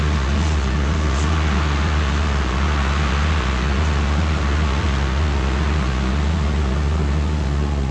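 Dump truck's diesel engine running steadily to drive the hydraulic hoist as the pup trailer's dump box tips up, with a rushing hiss from the load sliding out. Near the end the engine note changes and dips briefly.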